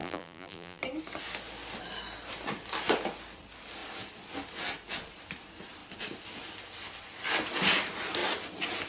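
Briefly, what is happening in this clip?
Foam packing peanuts rustling and squeaking as hands dig through them in a cardboard box, with the cardboard scraping and knocking now and then as a box wedged inside is worked loose.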